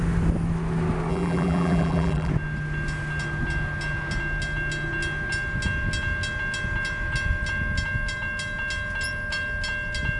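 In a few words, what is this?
freight train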